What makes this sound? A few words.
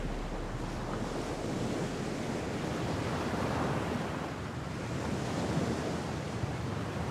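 ocean surf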